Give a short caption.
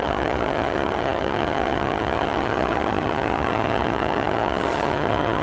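Freightliner Class 66 diesel-electric locomotive, with its two-stroke V12 engine, running slowly as it approaches hauling empty flat wagons. It grows gradually louder.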